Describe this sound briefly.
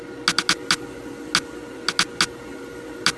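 Front-panel buttons on a Samsung monitor clicking sharply as they are pressed over and over, often in quick pairs or runs with short pauses, each press stepping a menu setting. A steady hum sits underneath.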